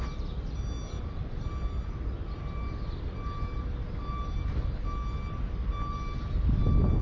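A reversing alarm beeping steadily about twice a second over a low diesel-machinery rumble; the rumble swells near the end.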